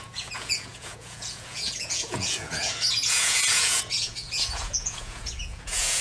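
Aerosol can of brake cleaner sprayed onto a flywheel in two short hisses: one of under a second about three seconds in, and a shorter one about six seconds in.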